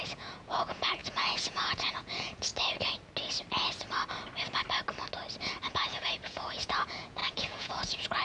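A voice whispering close to the microphone in steady, word-like runs, with small sharp clicks between the words.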